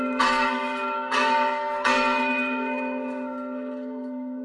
SBG, Iglesia - El Campaner de St. Bartomeu
Josep 'Pepet' Baulenas, campaner de Sant Bartomeu durante casi cincuenta años, regresa al campanario para tratar de reproducir algunos de los repiques tradicionales.
1 August, 10:00